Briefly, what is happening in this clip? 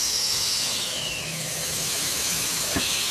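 A Baldwin narrow-gauge steam train running on the rails, a low rumble with scattered clicks.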